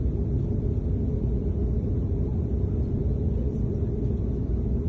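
Airliner cabin noise in flight: a steady, loud low rumble of engines and rushing air.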